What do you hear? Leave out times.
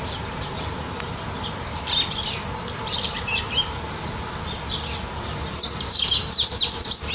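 Songbirds chirping and singing over a steady insect hum.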